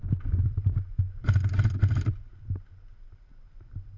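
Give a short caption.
Airsoft rifle firing two short full-auto bursts of rapid clicking shots.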